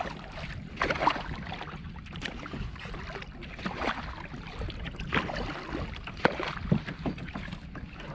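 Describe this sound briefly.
Kayak paddle strokes.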